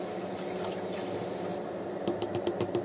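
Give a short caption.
Kitchen tap running into a sink while broccoli florets are rinsed in a plastic colander.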